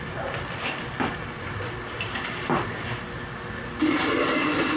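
Aerosol can sprayed through a thin extension straw into a small engine's spark plug hole: one steady hiss about a second long near the end. Before it come a few light knocks of tools being handled.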